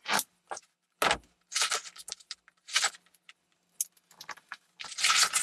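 Scissors snipping and scraping at the tape on a flat cardboard box in short, separate clicks. Near the end comes a denser stretch of cardboard rustling and scraping as the box is opened.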